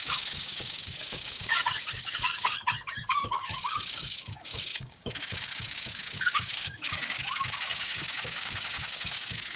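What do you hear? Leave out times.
Sandpaper rubbed by hand over the rusty metal legs of an office chair's five-star base: a steady scratchy hiss, broken by about ten short breaks as the strokes stop and restart.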